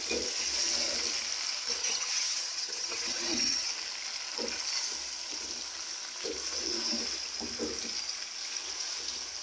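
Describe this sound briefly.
Chicken pieces being browned in hot oil with fried onions and spices, sizzling steadily, with the irregular scrape and knock of a spoon stirring them around the pot.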